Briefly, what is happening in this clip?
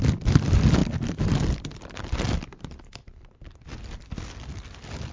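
Thin plastic packaging crinkled and squeezed in the hands close to a microphone.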